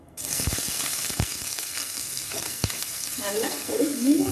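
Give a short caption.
Oil heating in a kadai gives scattered pops and crackles. After a brief cut, a steady loud sizzle follows as sliced onions fry in the hot oil.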